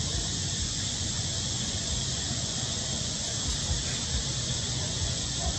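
A steady high-pitched chorus of insects, with a low rumble underneath.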